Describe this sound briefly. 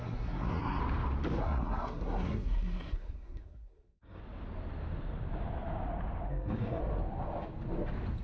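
Loud rushing noise of a moving Mazda MX-5 picked up by a car-mounted camera: wind buffeting and road noise with a few sharp knocks. It comes in two stretches that start abruptly.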